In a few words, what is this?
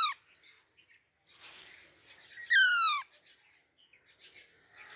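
parakeet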